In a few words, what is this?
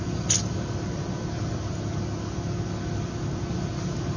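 vehicle engine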